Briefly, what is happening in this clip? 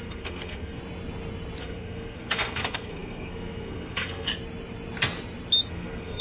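Microwave oven running with its steady electrical hum, with a cellphone inside. Sharp cracks and pops come scattered throughout.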